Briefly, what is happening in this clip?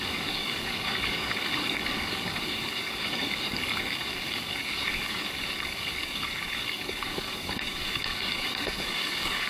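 Mountain bike tyres rolling over a gravel track, a faint steady hiss.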